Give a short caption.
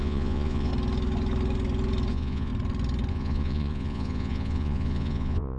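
Small outboard motor on a skiff running steadily.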